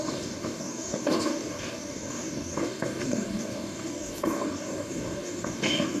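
Tennis rally on a hard court: sharp racket-on-ball strikes and ball bounces about every second and a half, over steady background hiss.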